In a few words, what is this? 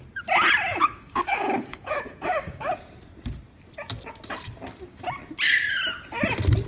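puppy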